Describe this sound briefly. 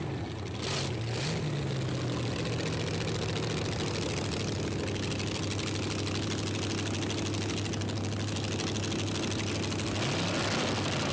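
Twin-engine dragster's two engines idling through open headers.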